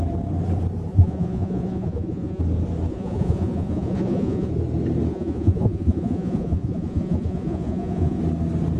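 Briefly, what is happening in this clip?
Schooner's engine running at a steady low hum, with wind buffeting the microphone and water rushing along the hull.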